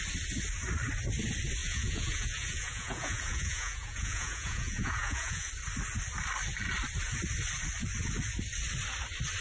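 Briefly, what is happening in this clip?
Wind buffeting the microphone while skiing downhill, under a steady hiss and scrape of skis sliding on groomed snow that swells a couple of times.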